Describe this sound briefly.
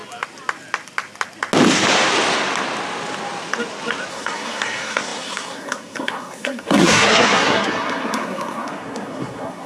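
Amateur-built pyrotechnic rockets bursting in the sky. A quick run of small crackling pops comes first.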